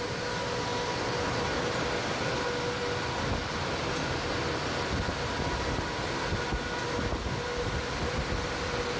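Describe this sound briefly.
Tunnel car wash dryer blowers running.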